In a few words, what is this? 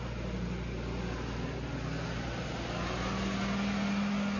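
engine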